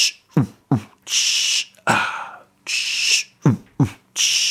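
Human beatboxing: a slow beat of long hissing 'tss' snare sounds about every second and a half, with deep thumping kicks that drop in pitch between them, sometimes two in quick succession.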